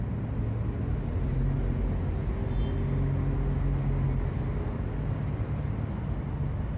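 Steady distant engine rumble, with a low hum swelling from about one and a half to four and a half seconds in.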